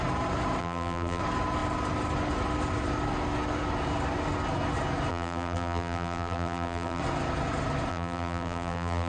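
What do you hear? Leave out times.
1980 American LaFrance pumper fire truck's engine running while the truck drives, heard from inside the cab as a steady engine drone with road noise.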